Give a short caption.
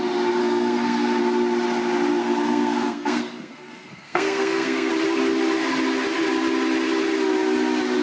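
Union Pacific 844, a 4-8-4 steam locomotive, sounding its chime whistle in two long blasts.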